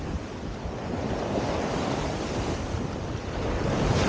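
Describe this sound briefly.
Sea waves breaking and washing up a pebble shore, with wind buffeting the microphone.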